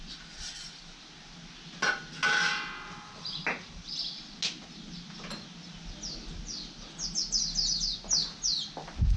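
A few knocks and a metallic clank that rings on briefly about two seconds in, as a metal pipe is set against a brick wall. Near the end, a bird gives a quick run of short falling chirps.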